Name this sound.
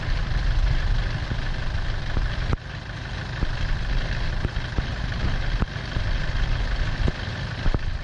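tractor engine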